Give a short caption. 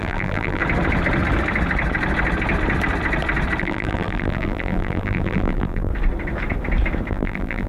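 Aveling-Barford road roller's diesel engine running steadily at idle.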